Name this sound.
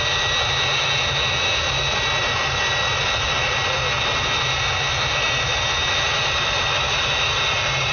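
jet engine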